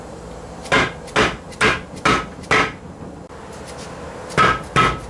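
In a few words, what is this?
mallet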